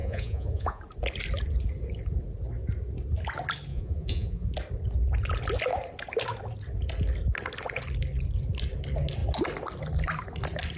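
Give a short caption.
Goldfish feeding on bread at the water surface: many small, irregular plops, pops and slurps as they gulp at the floating pieces, over a low steady rumble.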